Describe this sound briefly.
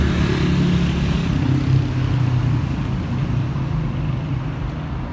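Street traffic.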